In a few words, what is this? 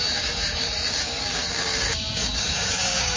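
rotary tool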